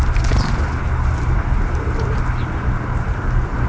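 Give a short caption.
Backyard bird ambience: scattered short bird chirps over a steady low rumble.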